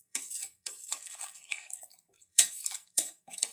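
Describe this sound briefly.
Water poured from a steel tumbler into a pressure cooker of soaked rice and soya chunks, in a string of short splashing pours, with a steel ladle clinking and scraping against the pot in between.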